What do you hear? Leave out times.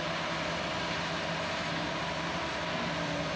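Hyundai excavator's diesel engine running steadily as it works the old dock.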